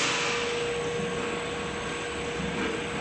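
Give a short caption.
L-fold dispenser napkin paper machine running at production speed.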